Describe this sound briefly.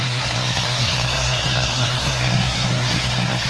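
Small diesel tractor engines running steadily under load, with a low, pulsing note, as several tractors hitched in a line haul a heavily loaded sugarcane trolley.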